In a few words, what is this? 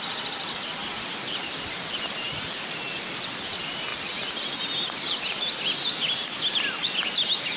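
bird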